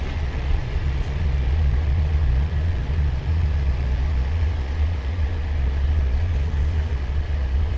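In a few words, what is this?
diesel engine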